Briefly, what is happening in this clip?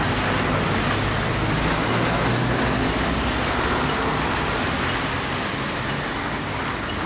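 Street traffic passing on a wet road: tyres hissing on the wet surface over the running of engines.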